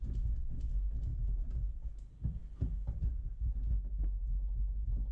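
A bar rubbed in short scraping strokes on a small metal hand grater over a stainless steel bowl, about two strokes a second and uneven, over a steady low rumble.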